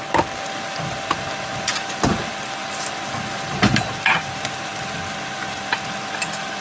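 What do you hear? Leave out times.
Scattered clinks and knocks of a steel saucepan, its lid and utensils being handled beside an induction cooktop, over a steady electrical hum.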